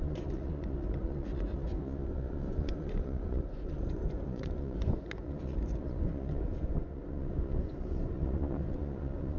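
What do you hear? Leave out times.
Motorboat engine running steadily underway, a low constant drone, with wind buffeting the microphone.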